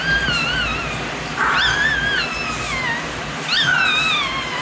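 Newborn chihuahua puppy crying: three high-pitched squeals, each about a second long, rising sharply and then sliding down in pitch.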